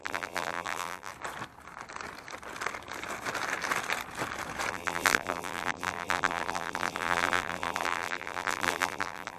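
Plastic packaging bags crinkling and rustling continuously as they are handled and unwrapped by hand, with a louder crackle about halfway through.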